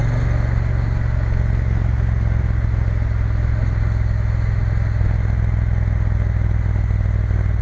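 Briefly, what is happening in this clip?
Triumph Bonneville T120's parallel-twin engine running on the road.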